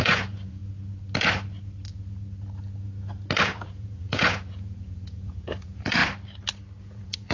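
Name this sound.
revolver cylinder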